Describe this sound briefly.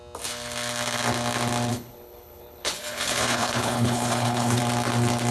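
High-voltage sodium arc buzzing loudly with crackles.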